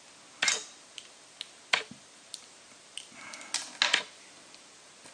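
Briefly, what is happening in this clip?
Small sharp metallic clicks and taps from a pick working pins and springs out of a solid brass lock cylinder, about a dozen scattered through.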